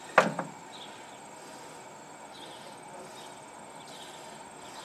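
A steady, faint, high-pitched insect drone in the background, with one brief sharp sound about half a second in.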